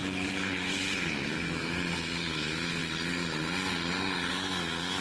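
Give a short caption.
Modified pulling tractor's diesel engine at full power, dragging a weight sled. Its note holds steady.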